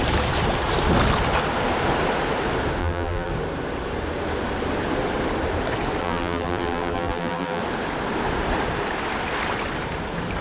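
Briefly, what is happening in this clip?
Wind and water noise.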